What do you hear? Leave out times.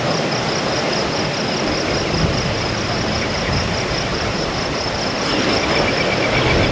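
Insects, crickets by their sound, chirring in a steady high-pitched pulsing trill that never lets up, with a faint low hum underneath for part of the time.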